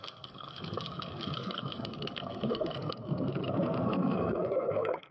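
Underwater rumble of a diver's exhaled bubbles rushing past the camera, building over about four seconds and stopping abruptly near the end, with light crackling clicks throughout.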